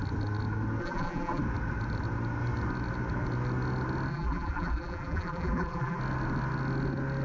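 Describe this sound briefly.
Snowmobile engine running steadily while riding, heard up close.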